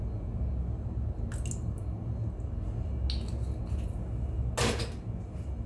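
Low steady room hum with a few light clicks and one sharp knock about four and a half seconds in.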